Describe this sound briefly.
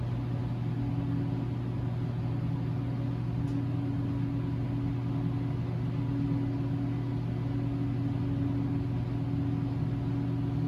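A steady, unchanging low mechanical hum, with a few faint clicks.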